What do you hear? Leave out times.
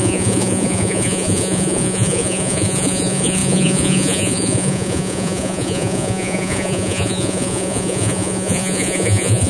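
Outdoor ambience of scattered short bird chirps and a steady high insect drone, over a low steady rumble.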